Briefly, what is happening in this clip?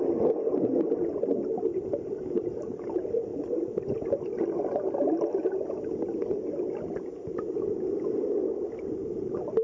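Underwater camera sound: a steady, muffled low rumble of water heard through the camera's waterproof housing.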